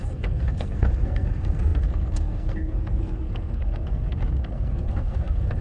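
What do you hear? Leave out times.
Car driving slowly, heard from inside the cabin: a steady low rumble of engine and tyres on brick paving, with scattered light clicks and rattles.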